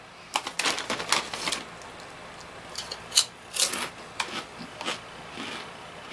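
Crunching of an extra-crunchy, kettle-style potato chip being chewed, close to the mouth. There is a quick run of sharp crunches about half a second in, then slower, scattered crunches.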